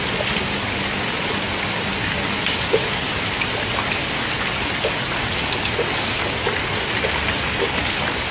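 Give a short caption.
Steady rain falling into a shallow pool of standing water: a dense, even patter of drops on the water surface.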